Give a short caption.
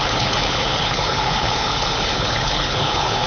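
Model passenger train running past on the layout track: a steady whirring rumble of wheels and motor.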